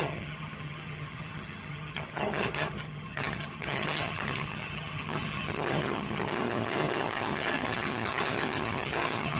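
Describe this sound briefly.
Crawler earthmoving machine running, a steady engine drone broken by irregular clusters of metallic clanking and rattling.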